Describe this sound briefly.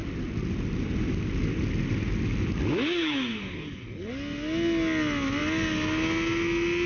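Motorcycle engines in a group ride.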